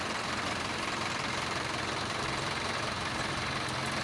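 Heavy farm-machinery engine idling steadily, a low, even hum.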